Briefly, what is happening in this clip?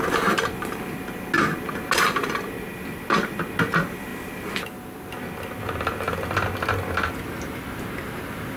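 Loose gravel pouring and rattling down.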